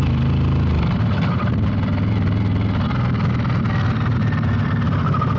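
Harley-Davidson Pan America's Revolution Max 1250 V-twin running loud and steady through a Screaming Eagle exhaust. Its deep note thins a little just under a second in.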